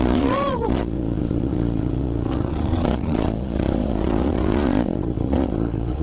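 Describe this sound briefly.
Sport quad engine revving up and down hard as it is ridden along a dirt trail, heard from on board.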